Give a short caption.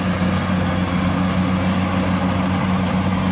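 Kubota DC-95 combine harvester running steadily while harvesting rice: a steady diesel engine drone with a broad mechanical rush from the machine.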